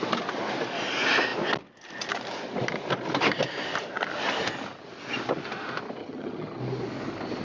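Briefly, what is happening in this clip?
A car working its way out of deep snow, its engine and tyres running under a scatter of sharp clicks and knocks.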